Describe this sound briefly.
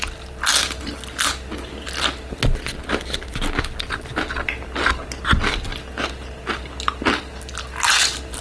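A person chewing a soft bean and cheese burrito, quiet and wet.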